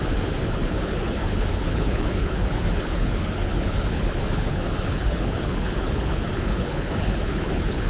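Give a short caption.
Boat motor running steadily underway, a continuous low rumble with a fainter hiss above it.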